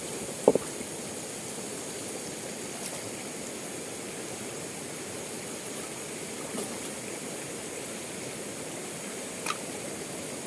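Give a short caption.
Shallow rocky stream flowing with a steady rush of water.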